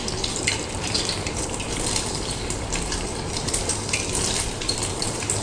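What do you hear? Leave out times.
Oil sizzling steadily with fine crackles around a pua of semolina-and-banana batter deep-frying in a kadhai.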